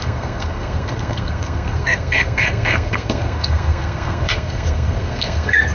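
French bulldog puppies squeaking: a quick run of four or five short, high squeaks about one and a half seconds in, and a louder single squeak near the end, over a low steady hum.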